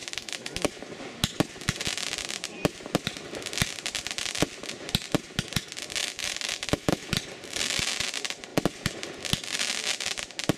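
Fireworks display: aerial shells launching and bursting in a rapid, irregular string of sharp bangs, with stretches of hissing crackle between them.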